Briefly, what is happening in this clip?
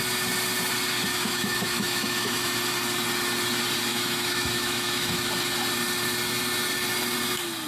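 Vacuum motor of a Seed EZ vacuum seeder running with a steady hum.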